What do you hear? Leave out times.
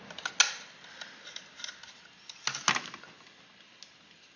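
A 2.5-inch SATA SSD and its metal laptop drive caddy being handled and screwed together with a small screwdriver: faint rustling.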